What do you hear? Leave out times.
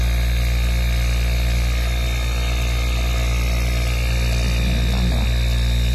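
Opened-up refrigerator compressor, a small single-cylinder piston pump with its reed valves removed, running steadily on a variable-frequency drive at 60 Hz with a constant hum. It is running dry with no oil, and the owner reckons it's "not happy with no oil".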